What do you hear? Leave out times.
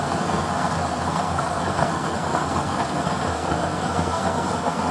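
Waste-oil burner stove running with a blue flame: a steady, even rushing noise of the blower-fed flame and its fan, unchanging throughout.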